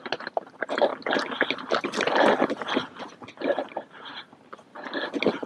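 Irregular crunching footsteps on loose stones and gravel, with scrapes and scuffs between steps.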